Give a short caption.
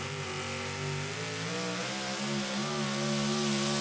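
Pulling truck's engine at full throttle dragging the weight sled.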